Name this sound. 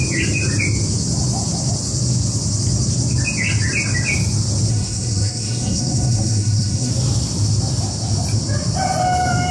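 rooster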